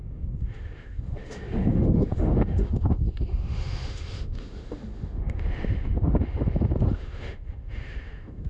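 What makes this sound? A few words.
wind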